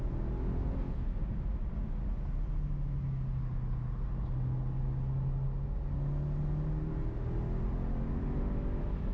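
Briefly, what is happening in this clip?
Audi S3's turbocharged four-cylinder engine and road noise heard inside the cabin while driving, the engine note rising and falling a few times as the car speeds up and slows down.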